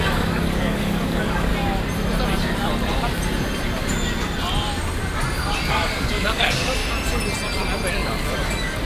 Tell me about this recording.
street atmosphere at akihabara district at noon daytime, international city scapes - social ambiences and topographic field recordings